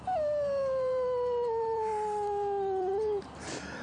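A long, howling victory cheer from a man's voice: one held note lasting about three seconds that slides slowly down in pitch before breaking off.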